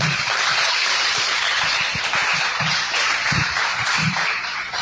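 Audience applauding, a dense clapping that starts at once and fades toward the end.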